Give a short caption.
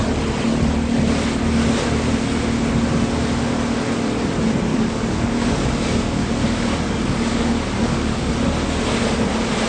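Pilot boat's engine running steadily as it holds alongside a ship's hull, with water rushing past and wind buffeting the microphone.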